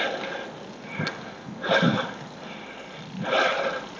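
A cyclist breathing hard from climbing a steep hill: a few short, soft breaths about a second apart.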